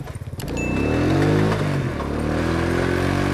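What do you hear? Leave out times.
Engine of a C50 step-through motorbike running with a fast, even putter.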